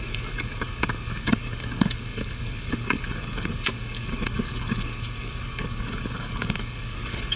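Precision screwdriver backing small screws out of the bottom of a mini PC: scattered light clicks and taps of the bit and screws, the sharpest one about three and a half seconds in.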